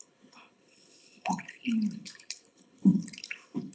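A lull with faint room tone and a few short, scattered small sounds, the sharpest about three seconds in.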